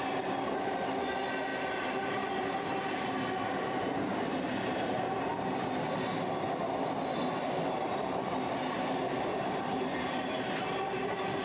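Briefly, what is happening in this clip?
Container wagons of a long intermodal freight train rolling past at speed: a steady, loud wheel-on-rail rumble and clatter, with several high steady tones sounding over it.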